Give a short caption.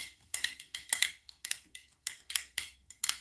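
A spoon stirring and scraping a thick, creamy hair-mask mixture in a small ceramic bowl: quick clicks and scrapes against the bowl.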